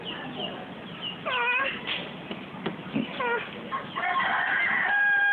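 Animal calls: a few short, meow-like cries, then one long steady call near the end.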